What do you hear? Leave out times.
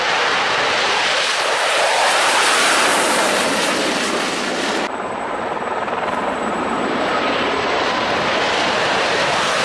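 Mil Mi-24 attack helicopter running on the ground: steady turbine whine over rotor noise.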